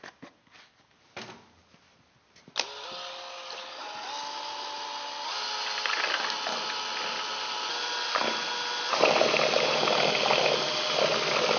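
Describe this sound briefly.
Electric drill spinning a mixing paddle in a steel bucket, stirring a milky batch of water-mixed machine coolant.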